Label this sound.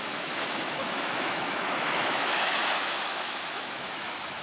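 ocean waves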